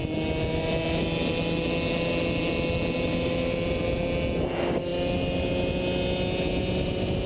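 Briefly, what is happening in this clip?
100cc two-stroke kart engine at high revs, heard close up from on board.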